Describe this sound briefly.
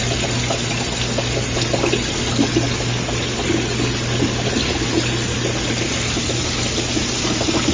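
Consul 16 kg top-load washing machine filling: water running steadily into the tub over a low hum.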